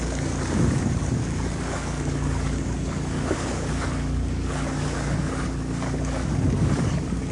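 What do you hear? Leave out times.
Wind buffeting the microphone and the wash of choppy water against a moving boat, with irregular gusts or splashes and a steady low hum underneath.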